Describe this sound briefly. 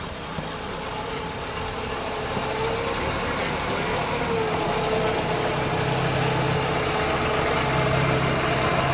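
Small narrow-gauge diesel locomotive running as it approaches and passes close by.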